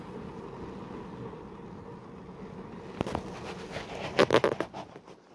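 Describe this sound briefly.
Steady hum and noise inside a running car.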